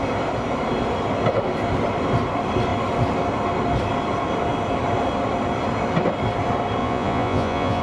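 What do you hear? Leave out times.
1973 Stock Underground train's DC traction motors whining steadily while running, heard from inside the car.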